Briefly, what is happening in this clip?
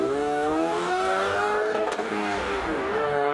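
Ford Mustang engine revving hard as the car accelerates away, its pitch climbing, falling back and climbing again through the gears.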